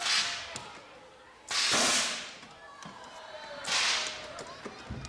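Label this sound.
tennis ball cannon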